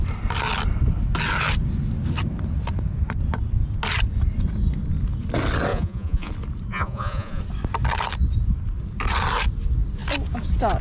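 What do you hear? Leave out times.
Brick trowel scraping mortar and knocking against bricks as a course of bricks is laid: many short, irregular scrapes and taps.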